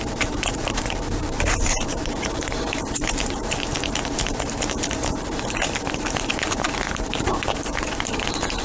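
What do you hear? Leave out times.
A stir stick scraping and ticking against the inside of a small mixing cup as 30-minute epoxy resin and hardener are stirred together: a steady run of light clicks and scrapes.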